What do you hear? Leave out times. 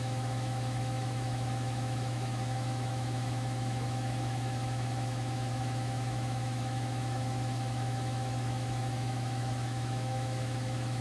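Steady hum of a kitchen appliance's electric motor, holding one even pitch throughout.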